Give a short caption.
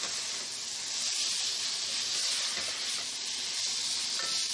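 Shredded cabbage and green capsicum sizzling in a pan over a high flame while a spatula stirs and tosses them, cooking off their water.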